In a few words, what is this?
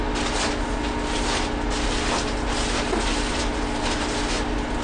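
handling noise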